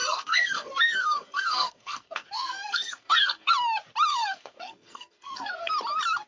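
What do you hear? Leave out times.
A litter of Labrador puppies whining and yelping together, many high calls overlapping.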